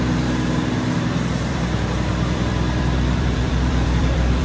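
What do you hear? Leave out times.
High-pressure washer spraying water onto a semi truck, a steady hiss, over the steady low hum of an idling engine.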